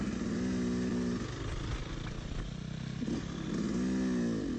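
2011 Yamaha YZ250 two-stroke single-cylinder dirt bike engine under way, its pitch steady at first, falling off after about a second and a half, then rising and falling a few times with the throttle in the second half.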